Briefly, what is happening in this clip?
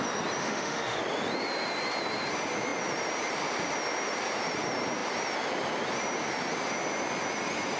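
Wind rushing over the microphone of a mountain bike descending a paved road at high speed: a loud, steady rush of noise, with faint high whistles that waver in pitch.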